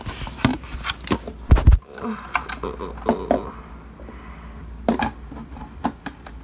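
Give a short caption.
Plastic clicks, knocks and scrapes as a cordless vacuum's parts are worked off and back on.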